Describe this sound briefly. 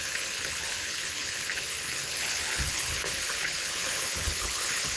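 Chicken pieces sizzling steadily in a stainless steel pot as they brown, with frequent light clicks of chopsticks turning them against the pot.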